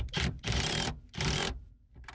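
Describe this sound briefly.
Plastic under-dash fuse box being worked into place on its mounting bolt.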